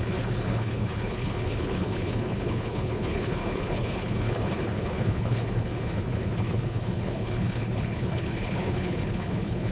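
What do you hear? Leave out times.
Combine harvester working through standing maize, heard from inside the cab: a steady, unbroken low drone of the engine and threshing machinery, with a faint thin whine high above it.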